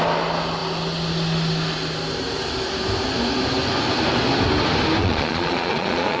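Tobu 70000 series electric train pulling out of an underground station, its traction motors giving a low whine that slowly rises in pitch as it picks up speed. Running noise grows toward the end.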